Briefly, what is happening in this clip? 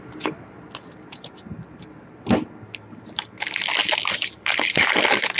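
Trading-card handling: a few scattered light clicks.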